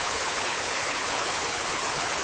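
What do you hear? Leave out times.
River water running over stones and cobbles: a steady, even rush.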